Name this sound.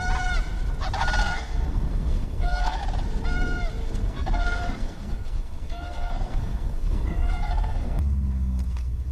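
bird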